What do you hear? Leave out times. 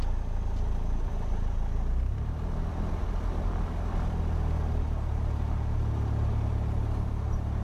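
Piper PA-28's piston engine and propeller running steadily at idle, heard from inside the cabin.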